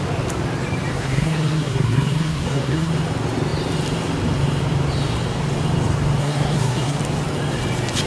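A steady low engine hum, with faint, short high chirps over it.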